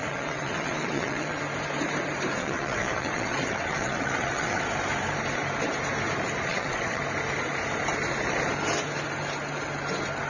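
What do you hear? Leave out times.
Diesel engines of farm tractors and a JCB 3DX backhoe loader running steadily.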